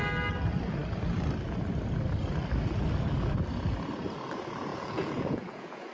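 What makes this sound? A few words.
street traffic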